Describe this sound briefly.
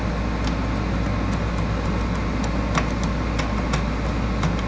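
Scattered light clicks and taps of fingers working small screws and a carbon fibre grille insert against a car's plastic front grille, over a steady low background hum.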